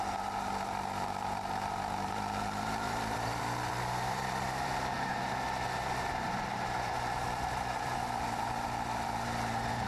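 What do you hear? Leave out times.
Swissauto 250 two-stroke twin kart engine at racing speed, heard from on board the kart. Its pitch climbs and drops several times as it revs up and comes off the throttle.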